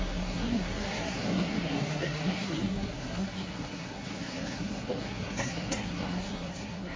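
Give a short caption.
People talking over the steady low hum of a van's engine running, heard from inside the cab.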